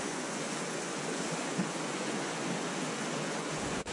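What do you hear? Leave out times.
River rapids rushing and splashing around a packraft, with wind and water buffeting the microphone and a deep rumble beneath.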